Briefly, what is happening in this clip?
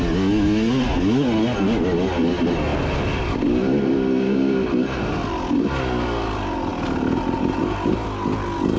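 Dirt bike engine running under way, its pitch rising and falling again and again as the throttle is opened and closed.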